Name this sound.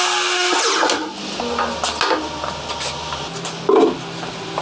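miter saw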